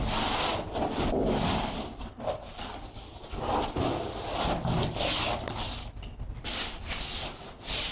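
Hands rubbing and smoothing carpet underlay down onto a glued concrete floor, an irregular scuffing and rustling.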